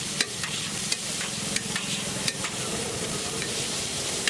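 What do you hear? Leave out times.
Egg masala sizzling on a large flat iron griddle while a long metal spatula chops and scrapes it, with frequent sharp clacks of the blade on the iron.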